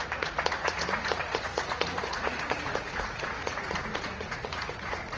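Audience applauding, many hands clapping steadily and thinning out near the end.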